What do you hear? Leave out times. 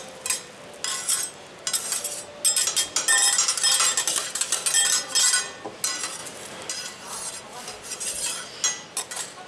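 Two steel teppanyaki spatulas rapidly chopping and scraping scrambled egg on a steel griddle, giving fast metallic clacks with a ringing tone.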